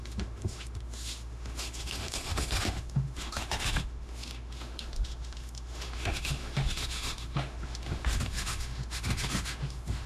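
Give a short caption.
Fillet knife cutting along a chinook salmon on a wooden cutting board: irregular scraping and tearing as the blade works through flesh and along the bones, with small knocks on the board. The knife is one the owner admits needs sharpening.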